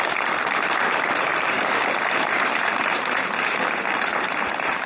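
Audience applauding: a dense, even patter of many hands clapping, which fades out near the end.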